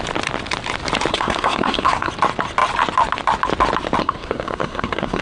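Freezing rain pattering steadily on the tent, with a run of quick taps in the middle.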